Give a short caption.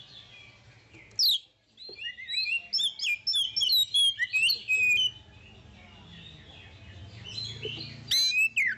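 Oriental magpie-robin singing loud, rapid bursts of varied chirps and whistles.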